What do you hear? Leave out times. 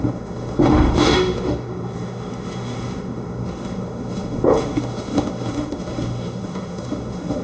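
Metal wire whisk beating thick chocolate cake batter by hand in a glass bowl, clicking and tapping against the glass in quick, uneven strokes as the flour is worked in. There are a few louder knocks.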